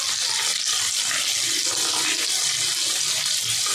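Tomatoes and green and dried red chillies frying in oil in a kadai: a steady sizzle with faint scattered crackles.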